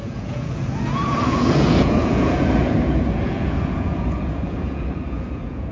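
Silver Star, a Bolliger & Mabillard steel mega coaster, with its train rushing past on the track: a rumbling roar that swells to a peak about one and a half seconds in, then fades as the train climbs away.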